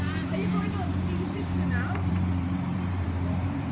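A steady, low, engine-like hum drones without change, with faint voices in the background.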